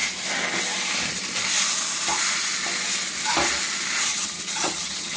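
Chopped tomatoes, onions and ground spices sizzling and frying in hot oil in an iron pan as they are stirred, with a few light knocks of the stirring utensil against the pan.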